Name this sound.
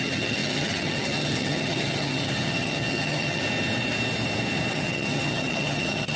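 jet engine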